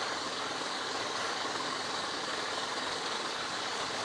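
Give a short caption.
Well-drilling rig's engine running steadily, with water gushing out of the top of a newly drilled well's casing and splashing down into mud.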